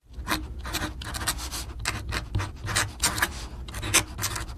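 A fingertip rubbing and sliding across the paper page of a textbook: an irregular run of short, scratchy rubs, several a second.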